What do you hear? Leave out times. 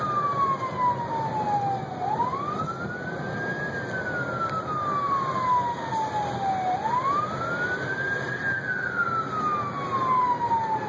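Siren of a Horton Type I rescue truck responding code 3, heard from inside the cab.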